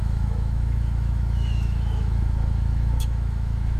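Steady low hum of a running motor vehicle engine, with a couple of faint short high chirps about halfway through and light ticks near the end.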